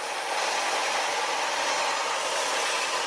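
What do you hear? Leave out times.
Bench belt grinder running steadily while a steel bowie knife blade is pressed against the moving abrasive belt and ground, throwing sparks: a continuous grinding noise.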